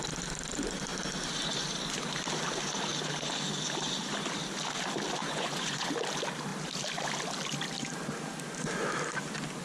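Splashing and trickling water with scattered sharp ticks: a hooked smallmouth bass thrashing at the surface of a shallow river as it is played in and hand-lined close.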